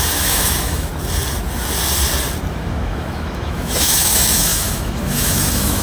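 Handling noise from a phone being shifted on a stone ledge: a hand rubbing and scraping against it in three bursts of hiss, the loudest about three and a half seconds in.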